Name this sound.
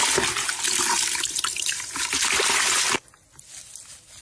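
water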